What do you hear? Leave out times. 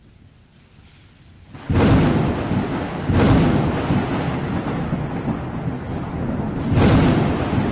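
Thunder.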